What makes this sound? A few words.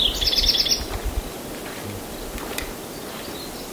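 songbird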